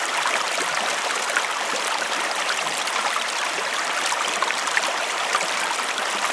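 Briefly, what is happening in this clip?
Gentle creek water flowing in a steady babble, with many small splashes and trickles.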